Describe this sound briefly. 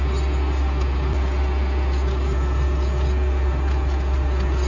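Sumitomo HA45W asphalt finisher's diesel engine running steadily during paving, a constant low drone with no change in speed.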